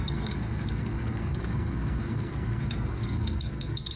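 Metal spoon clinking against a small cup as potato-starch slurry is stirred: scattered taps, then a quick run of clinks near the end, over a steady low hum.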